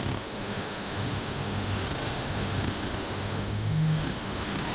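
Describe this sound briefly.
Stihl FS 190 R two-stroke string trimmer running at high throttle, its spinning line giving a loud, high whine over the engine note.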